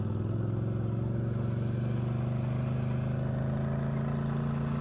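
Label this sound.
ATV engine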